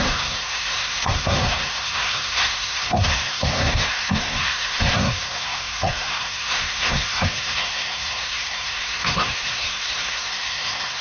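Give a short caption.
Ground meat with diced peppers and onion sizzling steadily in a frying pan.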